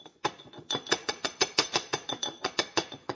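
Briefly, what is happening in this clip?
Porcelain pestle pounding mint and lemon juice in a porcelain mortar covered with a paper napkin.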